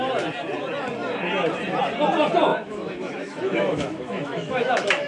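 Several people talking over one another close to the microphone, a steady chatter of spectators' voices, with a few sharp clicks near the end.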